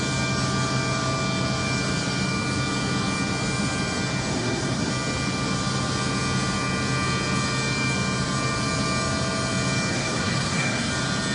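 Woodmaster 5-axis CNC machining centre running, its spindle giving a steady high-pitched whine over a rushing hiss while it works a wooden panel.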